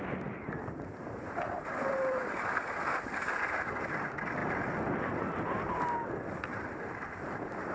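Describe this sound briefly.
Wind rushing over the microphone of a body-worn camera moving fast down a snow slope, a steady noise with a few short faint squeaks along the way.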